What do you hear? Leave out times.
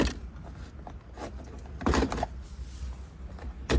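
Plastic console trim panel around the handbrake of a 1996 Toyota 4Runner being pulled free and lifted off: several sharp plastic clicks and knocks as its retaining tabs let go and the panel is handled.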